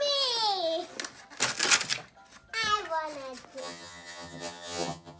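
A young child's high voice making two long, gliding wordless vocalizations, with a brief rustle of plastic packaging about one and a half seconds in.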